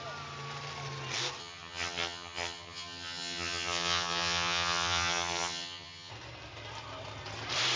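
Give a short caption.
Monster truck engine revving hard during a freestyle run.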